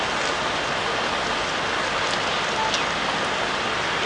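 Steady, even background hiss of an outdoor night crowd scene, with a couple of faint clicks about two and three seconds in.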